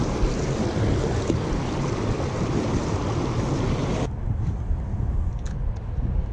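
Creek water rushing over a rocky riffle, a loud steady hiss. About four seconds in it cuts off abruptly, leaving a low rumble with a couple of faint clicks.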